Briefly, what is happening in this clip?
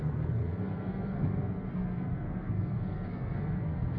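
Car engine and road noise heard from inside the moving car's cabin: a steady low rumble whose engine note shifts up and down in pitch as the car speeds up and slows in traffic.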